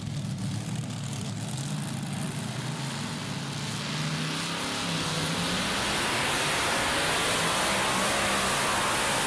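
Multi-engine modified pulling tractor running at full throttle as it launches and hauls the weight sled down the clay track. The engine noise grows louder about halfway through as the run gets under way.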